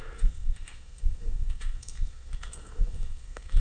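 A few computer mouse clicks over a low background hum, with the clearest clicks near the end.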